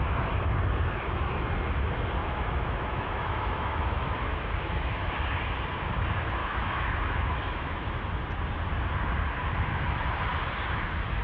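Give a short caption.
Twin-engine jet airliner's engines at takeoff power as it rolls away down the runway.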